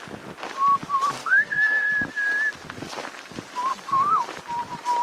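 A man whistling a slow tune in long held notes with small slides between them, over the crunch of his snowshoe steps in powder snow.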